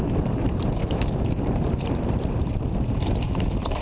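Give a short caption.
Wind rumbling over the camera microphone as a mountain bike rolls down a gravel double track, with the tyres crunching over stones and frequent short rattles and clicks from the bike.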